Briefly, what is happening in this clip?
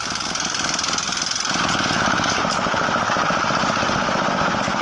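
Engines of a site concrete mixer and its material-hoist winch running steadily with a fast rattling pulse.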